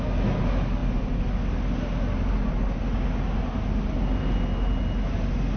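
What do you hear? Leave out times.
Steady low mechanical drone with a constant hiss over it, with no pauses.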